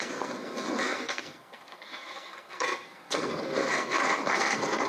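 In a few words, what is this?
skateboard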